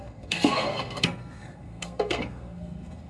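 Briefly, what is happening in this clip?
A long steel slotted spoon scraping and knocking against a steel cooking pot as pieces of boiled beef are stirred and browned in ghee. A series of irregular clanks and scrapes, about six or seven, in quick succession.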